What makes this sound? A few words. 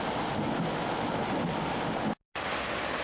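rain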